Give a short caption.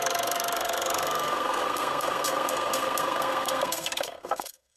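Film projector running.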